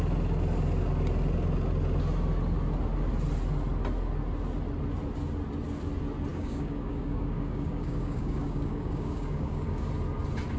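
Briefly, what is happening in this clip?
Route bus heard from inside the cabin while driving, its engine running steadily with road noise and occasional knocks and rattles.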